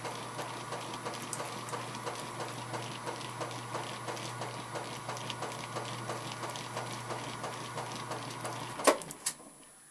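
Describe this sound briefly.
Top-loading washing machine agitating: a steady motor hum with rhythmic swishing of water at each agitator stroke.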